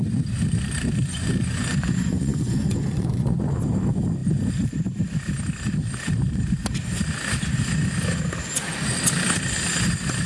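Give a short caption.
Strong wind blowing across the microphone: a loud, low rumble that rises and falls in gusts.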